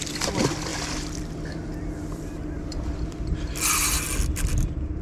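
Steady low outdoor rumble with a faint steady hum underneath, and a short burst of hissing noise about four seconds in.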